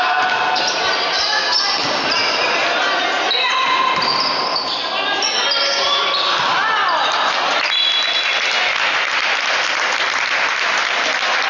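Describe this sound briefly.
Basketball game sounds in an echoing gym: sneakers squeaking on the court and the ball bouncing, mixed with players' and spectators' voices.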